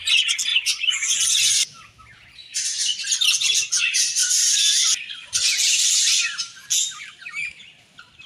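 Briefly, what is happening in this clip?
A colony of budgerigars chattering and chirping.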